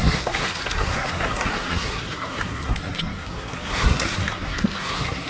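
Wind rumbling on the microphone, with irregular low knocks and faint scattered clicks.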